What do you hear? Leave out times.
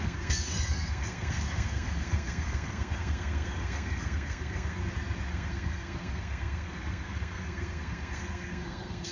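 Covered hopper cars of a freight train rolling past: a steady heavy rumble and rattle of steel wheels on the rails.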